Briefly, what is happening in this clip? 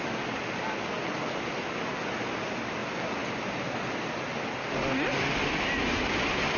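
Steady rain falling, an even hiss.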